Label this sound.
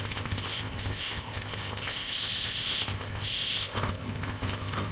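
race car engine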